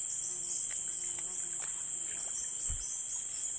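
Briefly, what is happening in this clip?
Steady high-pitched insect chorus, crickets or cicadas, droning throughout, with scattered faint knocks and rustles from handling.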